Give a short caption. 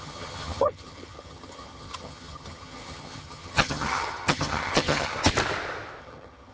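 Shotgun fired at a deer.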